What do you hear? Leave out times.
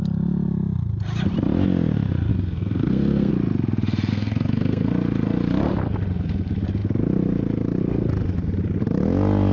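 Four-stroke enduro motorcycle engine idling steadily.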